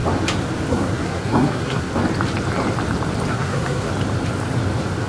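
Vettu cake dough pieces deep-frying in hot oil: a steady sizzle with many small crackles and pops as the oil bubbles around them.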